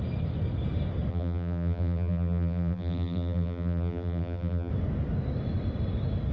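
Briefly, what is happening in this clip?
Steady low rumble of outdoor background noise, with faint high chirps now and then.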